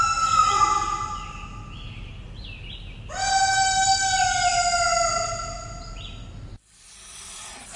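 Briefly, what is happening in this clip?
Two long, drawn-out animal calls, each sliding slightly down in pitch.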